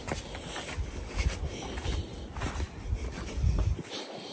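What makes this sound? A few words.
footsteps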